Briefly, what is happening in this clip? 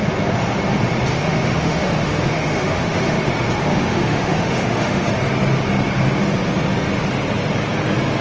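Laser marking machine running as it engraves a metal disc: a steady hum with a hiss over it.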